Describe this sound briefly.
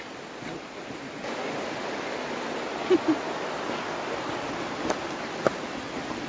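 Steady rushing outdoor background noise with scattered footsteps and twig crunches on dry leaf litter and gravel.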